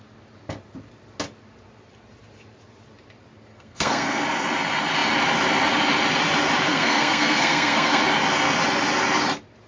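A few light knocks about half a second in, then a hose-fed gas hand torch lights with a sudden start and burns with a steady hiss for about five and a half seconds before cutting off sharply, its flame heating the freshly poured tin in the skull mold.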